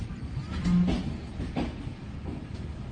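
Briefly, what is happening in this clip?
Passenger coaches of an Indian Railways express train rolling past a platform: a steady low rumble.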